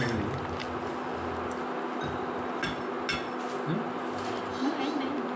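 Spoons and bowls clinking a few times at a meal, over a steady low hum and quiet murmured voices.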